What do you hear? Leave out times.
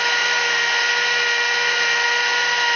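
Compressed air from an air blow gun driving a DIY 3D-printed air turbine and its propeller.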